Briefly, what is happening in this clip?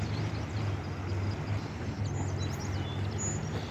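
Outdoor ambience over open water: a steady low rumble, with small birds chirping in quick, high trills a few times.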